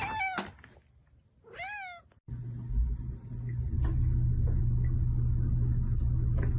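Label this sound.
cat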